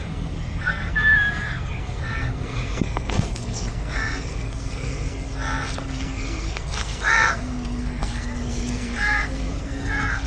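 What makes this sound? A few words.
bird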